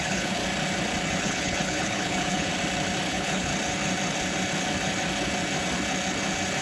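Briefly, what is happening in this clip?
Hand-held electric drum drain auger running, its motor whining steadily as the spinning cable works through a kitchen sink drain line clogged with grease.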